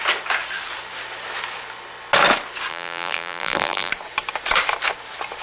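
A sharp knock about two seconds in, the loudest sound, followed by a scatter of lighter clicks and knocks: hands handling things on a wooden tabletop.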